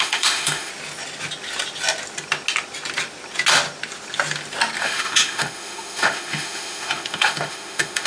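Plastic battery-charger housing and circuit board being handled and turned over on a bench: scattered light clicks and knocks of plastic, with one sharp, loud click a little under three and a half seconds in.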